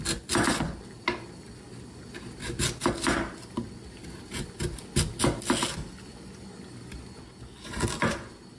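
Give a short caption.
Kitchen knife slicing a firm vegetable into strips on a wooden cutting board: a series of sharp chops at an uneven pace, each one the blade going through and knocking the wood, with short pauses between them.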